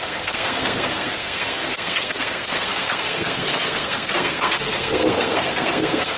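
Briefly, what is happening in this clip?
Steady rain with rolling thunder.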